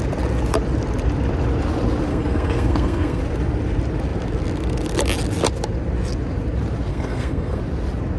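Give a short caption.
A clear plastic protective tube around a bottle of Sriracha being handled, giving a few sharp plastic clicks and scrapes.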